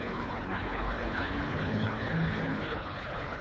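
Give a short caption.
Busy city street traffic.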